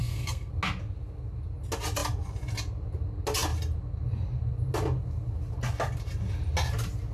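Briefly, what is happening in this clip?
Steel dishes and utensils clinking and knocking as they are put away on a kitchen counter.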